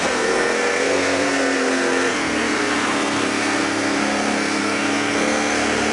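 Can-Am ATV engine running hard at high, fairly steady revs as the quad climbs a steep, rough dirt slope, easing off at the very end.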